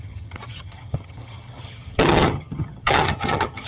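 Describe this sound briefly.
Camp cooking gear being handled.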